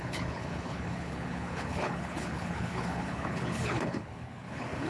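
Steady low engine hum in city street noise, with a few light clicks and one sharp knock about four seconds in.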